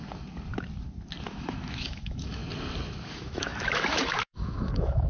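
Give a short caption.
Small splashes and clicks of a fish being handled and rinsed in shallow river water.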